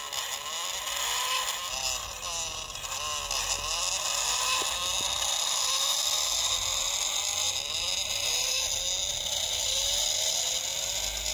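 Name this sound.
insects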